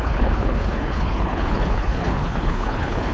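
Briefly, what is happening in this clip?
Busy city-street ambience: voices of passing pedestrians talking over a steady background of road traffic, with cars driving by.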